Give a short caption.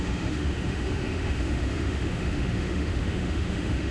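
Steady low rumble inside the cabin of a Boeing 787-8 Dreamliner on final approach, heard from a window seat beside the wing: engine and airflow noise with a faint steady hum and no sudden changes.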